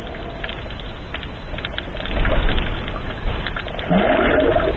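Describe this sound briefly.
Muffled underwater sound picked up by a submerged camera in the sea.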